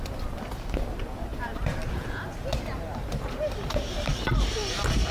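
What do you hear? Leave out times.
A ball bouncing on paving: a run of irregularly spaced thuds.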